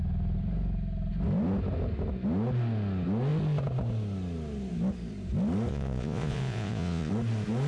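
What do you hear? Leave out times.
Porsche 991.2 Turbo S twin-turbo 3.8-litre flat-six with a catless Techart exhaust idling steadily.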